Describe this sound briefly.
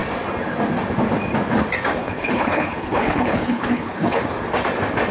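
Passenger train running on the track, its wheels clattering over rail joints in irregular clicks over a steady rushing noise, heard from an open coach doorway.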